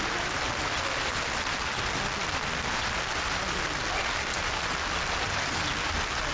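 Steady rain falling on a tent, heard from inside as an even hiss.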